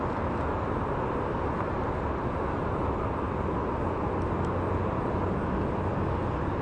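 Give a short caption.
Steady outdoor background noise, an even hiss and rumble with no distinct events.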